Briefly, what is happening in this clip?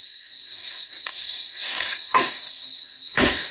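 Sharp chopping blows into green bamboo: a few scattered strikes.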